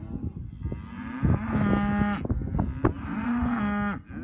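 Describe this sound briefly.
Hereford cattle mooing.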